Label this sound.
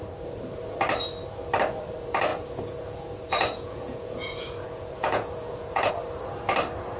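computer mouse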